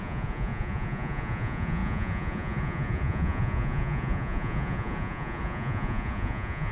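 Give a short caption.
A car driving along a road, heard from inside the cabin.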